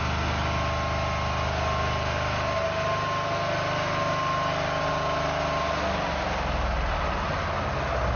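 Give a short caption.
The engine of a very old 6 kW diesel generator set running at a steady speed, with no welding load on it. For the first two-thirds a steady higher whine rides on top.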